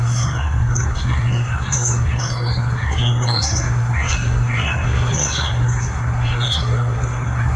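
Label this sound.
songbird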